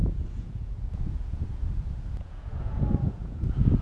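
Wind buffeting the microphone, an uneven low rumble, with a faint voice about three seconds in.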